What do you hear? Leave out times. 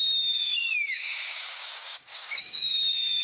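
Harpy eagle calling.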